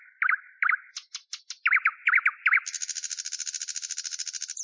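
Common nightingale singing: a series of repeated short whistled notes with thin high ticks, then a fast, even rattling trill of about two seconds that cuts off suddenly.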